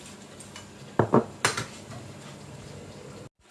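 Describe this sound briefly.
Light kitchen clinks and knocks.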